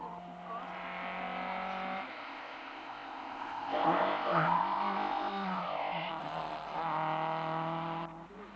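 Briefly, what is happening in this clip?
Rally car engine revving hard, its pitch repeatedly climbing and dropping through gear changes and lifts as the car goes by at speed.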